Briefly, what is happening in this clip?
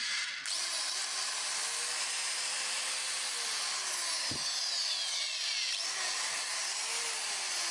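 DeWalt DWC410 handheld diamond tile saw's 1300 W motor running free with no cut, a loud steady whine.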